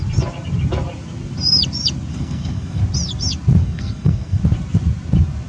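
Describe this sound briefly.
High, short chirping calls that glide downward, coming in clusters of two or three, over a steady low rumble with knocks.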